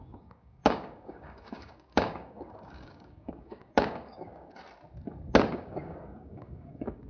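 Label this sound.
fireworks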